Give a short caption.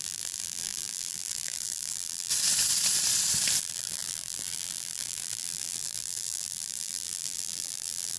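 T-bone steaks sizzling on a hot ridged grill pan on a barbecue: a steady, high hiss of fat and juices frying.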